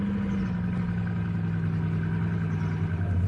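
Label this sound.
car engine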